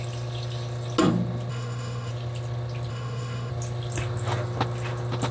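Water trickling and dripping from a steam boiler's opened sightglass drain valve, over a steady low hum, with one sharp click about a second in. Water running from the clear-looking sightglass shows that the glass is full and the boiler is flooded, not empty.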